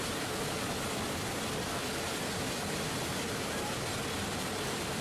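Steam locomotive running and pulling the train, heard as a loud, steady noise from the open car right behind it.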